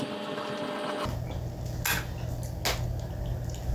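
A few sharp clicks and small wet handling noises from squeezing a lime wedge over a street taco and lifting it to bite, the loudest click about two seconds in, over a low steady hum.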